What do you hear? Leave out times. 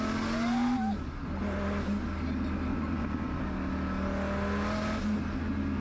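Calvo-built 1500-horsepower Dodge Viper V10 accelerating hard, heard from inside the cabin. The engine climbs in pitch through each gear.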